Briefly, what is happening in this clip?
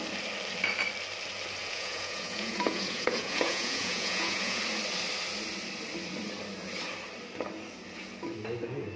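Ground tomato sizzling as it goes into hot oil and spices in a pressure cooker, stirred with a wooden spatula.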